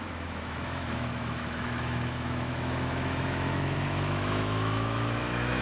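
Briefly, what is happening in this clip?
Motorcycle engine heard from on board while riding.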